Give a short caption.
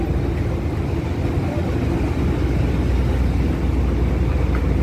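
Engines of heavy trucks and buses running with a steady low rumble as they queue and creep forward.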